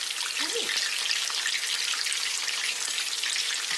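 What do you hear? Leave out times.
Chicken fritters frying in hot oil in a stainless steel pan: a steady sizzle and crackle, with a few faint clicks.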